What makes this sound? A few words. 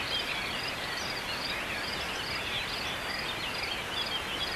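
birds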